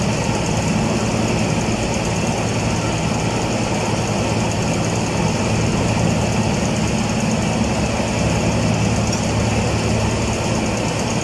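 A steady, engine-like mechanical hum at an unchanging pitch.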